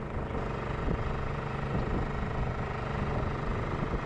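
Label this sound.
boat engine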